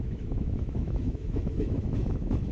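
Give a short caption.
Moving passenger train heard from on board: a steady low rumble of the wheels on the rails.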